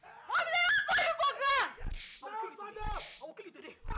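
A woman shouting angrily in a quarrel, her voice swinging up and down in pitch, with a few short low thuds between her words.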